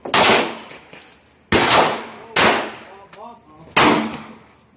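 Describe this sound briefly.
Semi-automatic pistol, a Rock Island Armory Tactical 2011, fired in quick strings of two to four shots with short pauses, nearly twenty shots in all, each with a brief ringing echo.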